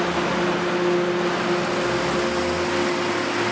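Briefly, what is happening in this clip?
Turbocharged Toyota 1FZ straight-six in a Land Cruiser 70-series, running under load on a chassis dynamometer.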